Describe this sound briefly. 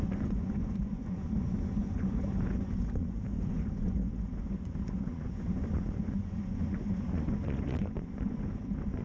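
Wind rushing over the microphone of a bike-mounted camera on a road bike at about 27 to 29 mph, with steady low tyre hum from the pavement.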